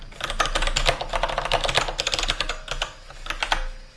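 Fast typing on a computer keyboard: a dense run of keystrokes that stops just before the end.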